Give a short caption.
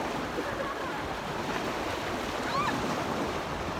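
Small sea waves breaking and washing up on the shore, a steady surf noise.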